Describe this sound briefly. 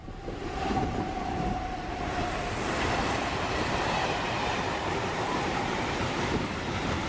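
Passing train of vintage passenger coaches hauled by electric locomotive E499.085: a loud, steady rush and clatter of wheels on rails.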